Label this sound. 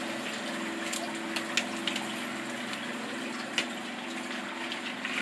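running water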